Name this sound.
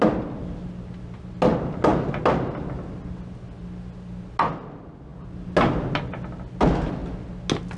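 hammer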